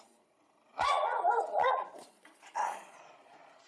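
Dog barking in play: two sharp, loud barks about a second and two seconds in, then a quieter one about a second later.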